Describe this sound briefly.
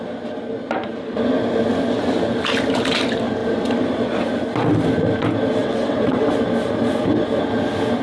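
Cooking clatter at a cast-iron cauldron: scattered knocks and clinks of metal utensils and cookware.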